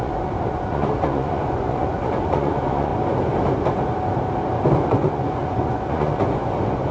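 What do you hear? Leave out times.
Yokohama Municipal Subway 3000A-series car (Mitsubishi GTO-VVVF drive) running at steady speed, heard from inside the car. Wheel and track rumble with clicks over rail joints, and a steady high hum held through most of it.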